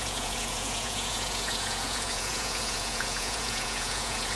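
Chicken drumsticks frying in hot vegetable oil in a stainless steel pan: a steady sizzle, with a couple of small clicks, about a fifth of a second and about three seconds in, as pieces are laid in.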